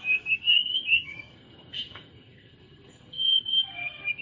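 Male brown-chested jungle flycatcher singing: two short phrases of clear, flute-like whistled notes stepping up and down in pitch, the first right at the start and the second near the end, with a pause between.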